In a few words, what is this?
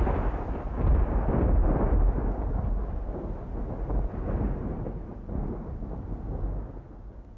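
thunder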